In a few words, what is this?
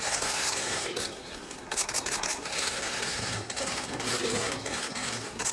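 camera shutter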